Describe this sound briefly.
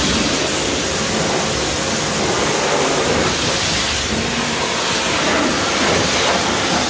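Pressure washer spraying water in a steady hiss, rinsing all-purpose cleaner off an engine bay at light pressure.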